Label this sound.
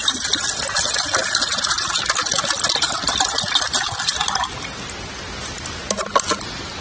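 pouring water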